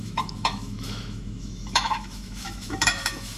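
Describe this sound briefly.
A steady low hum throughout.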